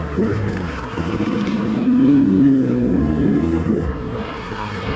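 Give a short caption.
Motocross dirt bike engine revving hard and shifting, its pitch climbing and dropping again and again as the throttle is opened and closed.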